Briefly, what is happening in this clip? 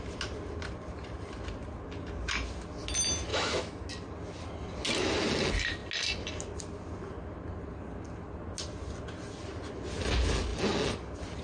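Hand tools and small metal parts clinking and knocking during scooter repair work: scattered separate clicks and taps.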